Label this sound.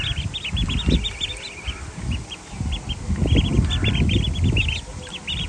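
duckling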